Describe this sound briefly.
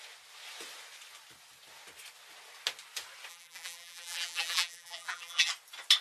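Metal hand tools clinking and rattling against one another in a bucket as they are handled.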